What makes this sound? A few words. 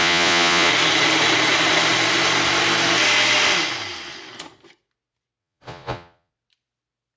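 blender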